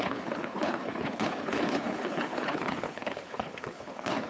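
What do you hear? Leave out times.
Aerial fireworks display: shells bursting in a dense, rapid string of overlapping bangs and crackles with no pause.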